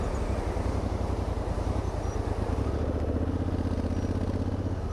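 Adventure motorcycle's engine running at low speed over rough rocky ground, pulling a little harder about three seconds in.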